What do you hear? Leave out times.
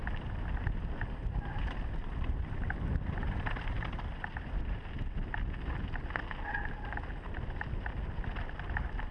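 Wind buffeting the microphone of a mountain bike descending a dirt and loose-gravel trail, with the crunch and rattle of tyres and bike over the stones.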